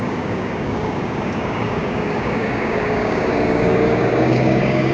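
Street traffic noise, with a motor vehicle's engine drawing closer and growing louder over the last couple of seconds.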